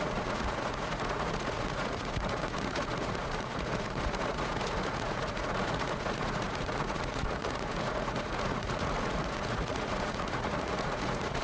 Soundscapes > Nature
Light Autumn Rain on the Car Windscreen Front Glass #002
The sound of the rain on the windscreen front glass of my car
nature, raining, water, weather, glass, field-recording, window, car, autumn, rain, windshield, windscreen